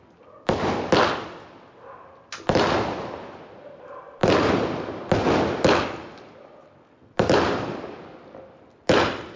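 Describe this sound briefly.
Multi-shot aerial fireworks cake firing in rapid succession.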